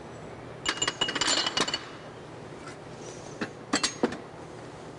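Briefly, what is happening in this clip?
Glasses and cups clinking against a metal serving tray as they are set down and moved, ringing briefly.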